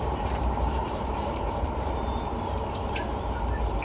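Fine-mist face spray bottle pumped at the face in a quick run of short spritzes, the strongest right at the start, over a steady low hum.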